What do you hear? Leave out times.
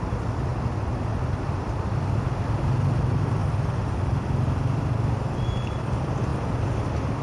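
Idling motorbike engines and passing city traffic.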